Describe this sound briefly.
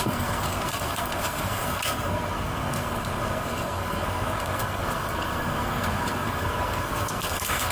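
Cabin noise inside a moving Renfe AVE S-102 (Talgo 350) high-speed train: a steady low rumble and a faint steady hum, with scattered sharp clicks and rattles.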